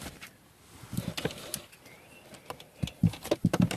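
Tinsel garland being handled and wrapped around a large plastic action figure: scattered rustles and light clicks, coming thicker and louder near the end.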